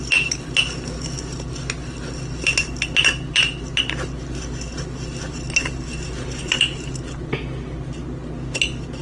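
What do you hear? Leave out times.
Metal spoon clinking against the inside of a glass mason jar while stirring dry rolled oats, brown sugar and cinnamon.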